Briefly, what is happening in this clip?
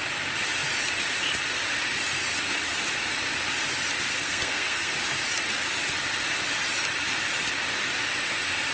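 Steady factory-floor machinery noise: an even, unchanging roar with a faint high whine running through it and a few faint clicks.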